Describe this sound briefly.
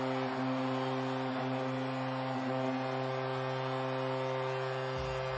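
Hockey arena goal horn blowing one long steady note over a cheering crowd.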